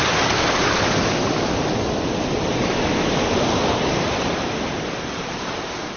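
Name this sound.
ocean waves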